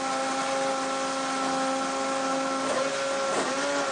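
McLaren Formula 1 engine running on the stand, held at very high revs with a steady, high-pitched whine; near the end the pitch dips briefly a few times and picks up again as the throttle is eased and reopened.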